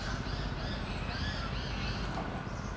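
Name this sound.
bird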